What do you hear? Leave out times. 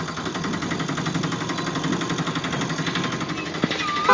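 Steady truck engine running.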